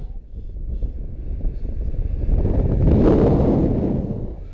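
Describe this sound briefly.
Wind buffeting an action camera's microphone as a rope jumper swings on the rope under a bridge.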